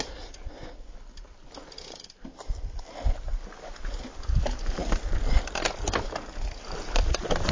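Enduro mountain bike rolling fast down a dirt singletrack: scattered clicks and rattles from the bike over the bumps with tyre and wind rumble, building louder over the second half.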